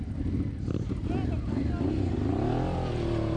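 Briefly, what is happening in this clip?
Honda Transalp motorcycle engine running at low speed in a ride-by-the-throttle manoeuvre, with the revs rising and falling several times.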